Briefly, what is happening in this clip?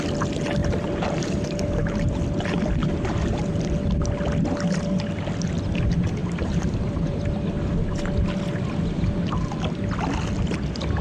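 Water lapping and splashing against a moving kayak's hull.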